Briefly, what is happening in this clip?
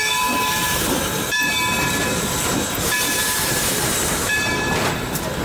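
Baldwin Locomotive Works No. 26 steam locomotive starting a passenger train: a loud steady hiss of steam from its open cylinder cocks.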